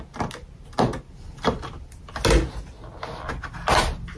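Plastic pry tool worked along the seam of a laptop's plastic bottom cover, giving about five sharp clicks and snaps roughly a second apart as the cover's clips pop loose; the loudest comes near the end.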